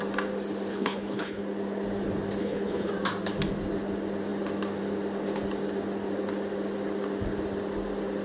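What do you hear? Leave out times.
Metal palette knife and cake scraper clinking and scraping against a metal cake turntable, with a few scattered sharp clinks, over a steady fan hum.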